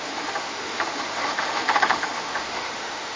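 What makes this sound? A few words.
mouse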